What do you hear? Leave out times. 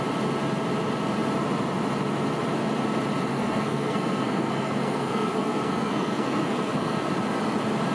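Volvo WG64 truck's diesel engine running steadily at idle while the truck-mounted knuckle-boom crane is worked, with a thin steady whine over the engine sound.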